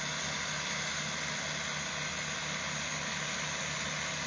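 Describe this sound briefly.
Tractor diesel engine running steadily as it pulls a sand slitter through fairway turf, slowly growing louder as the tractor approaches.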